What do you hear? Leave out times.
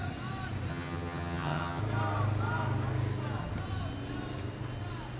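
A motor vehicle passing in the street.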